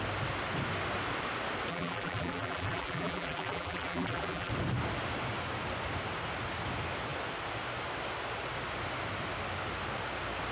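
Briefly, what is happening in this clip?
Heavy rain pouring onto wet pavement and puddles in a steady hiss, with low rumbles of thunder.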